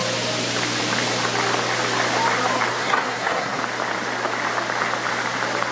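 Crowd applauding: many hand claps over a murmur of voices, with a steady low hum underneath.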